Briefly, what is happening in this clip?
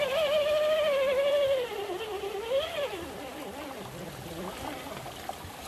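Traxxas TRX-4 Defender RC crawler's electric motor and gearbox whining, the pitch rising and falling with the throttle.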